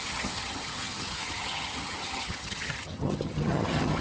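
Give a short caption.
Campfire embers doused with water, hissing and sizzling into a cloud of steam.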